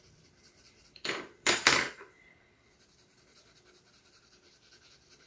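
Colored pencil scratching on sketchbook paper while shading: three quick, louder strokes close together about one and a half seconds in, then faint, steady scribbling.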